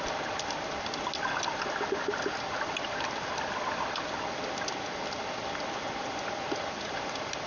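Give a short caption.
Underwater ambience on a shallow coral reef: a steady hiss with scattered sharp clicks and crackles, and a few soft swishes of moving water.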